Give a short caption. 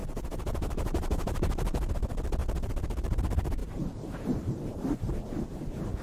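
Fast, aggressive rubbing and swirling of a hand and sleeve directly over the grille of a Blue Yeti microphone, giving a loud close-up rumbling scrape.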